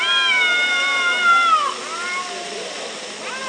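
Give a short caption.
Two cats yowling at each other in an aggressive standoff: about five long, wavering yowls that rise and fall in pitch, with short gaps between them.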